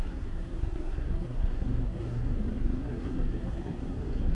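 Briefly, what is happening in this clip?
City street traffic: a steady low rumble of passing cars.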